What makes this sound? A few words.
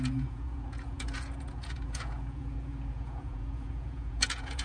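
action figure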